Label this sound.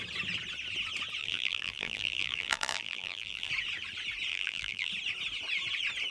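chicks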